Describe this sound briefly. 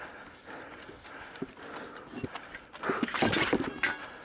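Irregular knocks, scrapes and rustling from a shield-mounted camera during a sparring bout between gladiators, with blows landing on the shields and some voices in between.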